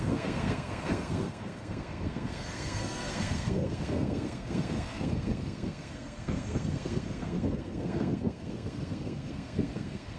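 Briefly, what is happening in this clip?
Wagons of a mixed freight train rolling past, wheels clattering and knocking over the rails under a steady rumble.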